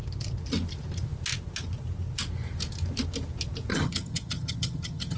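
Scattered light clicks and taps of a screwdriver and small metal parts against an aluminium power bar housing, with a few sharper clicks among them.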